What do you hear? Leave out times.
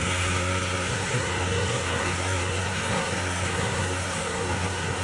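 Insects chirping.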